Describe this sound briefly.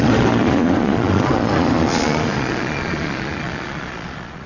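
A motor vehicle passing by.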